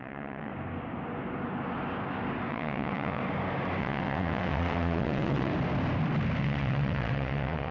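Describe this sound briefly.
Propeller airplane engine droning in flight, with abrupt cuts between shots.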